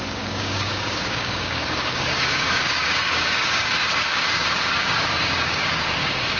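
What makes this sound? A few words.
car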